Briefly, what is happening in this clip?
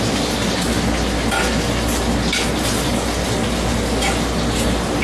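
Browned ground beef sizzling in a skillet as a draining spoon stirs and dips it out.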